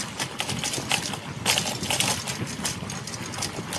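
An irregular clatter of hard clacks and knocks, a few a second, over a steady hiss.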